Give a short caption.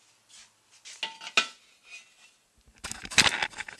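Irregular knocks and clatter of hard objects being handled, mixed with handling noise from a moving camera. A few scattered knocks come first.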